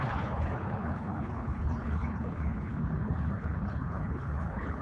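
Steady hum of distant road traffic from a busy boulevard, with a few short bird chirps over it.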